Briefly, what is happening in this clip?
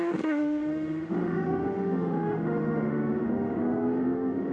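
Racing superbike engines at high revs on track.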